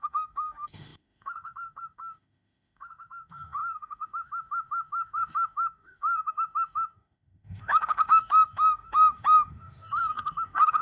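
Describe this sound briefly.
Female zebra dove (perkutut) singing: runs of rapid staccato cooing notes.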